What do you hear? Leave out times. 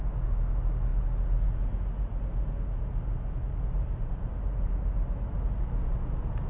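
Steady road and engine rumble heard from inside a car cruising on a highway.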